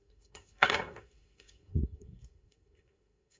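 Paper crafting handling: a click and a short rustle of card about half a second in, then a soft knock on the wooden tabletop as an item is picked up or set down.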